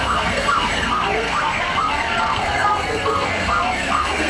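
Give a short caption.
A siren yelping.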